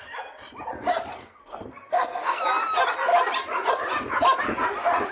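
A dog barking and whining in short yips, with a wavering high whine about two seconds in.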